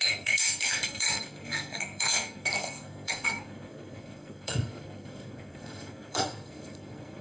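Spoon scraping and clinking against a ceramic bowl as thick yogurt is scraped out, in quick repeated strokes for the first three and a half seconds. Then two single knocks, one near the middle and one a little later.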